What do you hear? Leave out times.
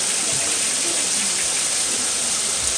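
Steady rush of running water, with a faint murmur of distant voices.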